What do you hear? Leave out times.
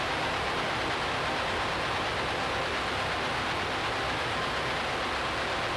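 Raw, lo-fi black metal recording.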